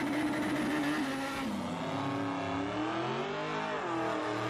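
Honda Civic's four-cylinder engine held at high revs through a burnout, spinning its front tyres into smoke. The pitch wavers, then climbs near the end.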